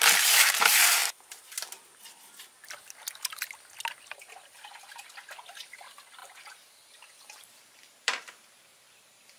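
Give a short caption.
A gutted fish being washed and rubbed by hand in a basin of water.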